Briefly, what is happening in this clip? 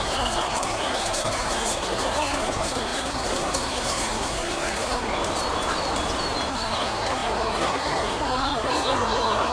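Outdoor ambience.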